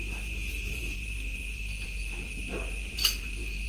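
Steady high-pitched chirring of insects, with a low hum beneath. A single sharp click comes about three seconds in.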